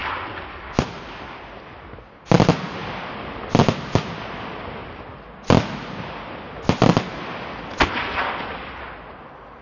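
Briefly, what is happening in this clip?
Aerial firework shells bursting in the night sky.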